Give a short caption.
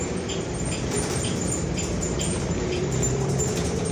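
New Flyer XN40 natural-gas transit bus under way, heard from inside: a steady engine and road hum.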